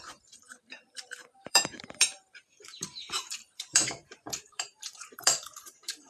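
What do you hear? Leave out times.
Spoons clinking and scraping against plates during a meal, in short irregular clinks.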